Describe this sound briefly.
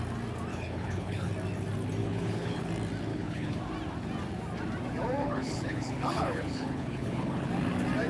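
Several front-wheel-drive figure-eight race cars running at low speed on a dirt track, a steady low engine drone, with crowd chatter over it.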